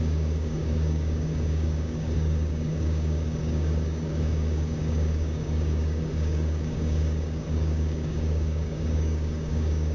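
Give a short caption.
Drone of the ATR 42-320's two Pratt & Whitney PW121 turboprop engines and propellers, heard inside the cockpit on approach.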